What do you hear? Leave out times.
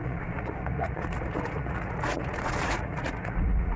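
Handling sounds of a cardboard lamp box being opened by hand.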